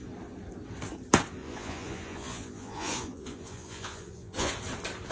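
Objects being handled in a small room: a single sharp click about one and a half seconds in, then rustling and handling noise with a dull thump near the end.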